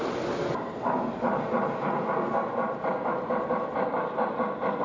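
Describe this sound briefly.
O gauge model steam locomotive sound system.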